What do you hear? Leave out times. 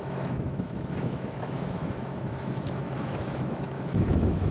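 A fishing boat's engine running with a steady low hum, and wind buffeting the microphone.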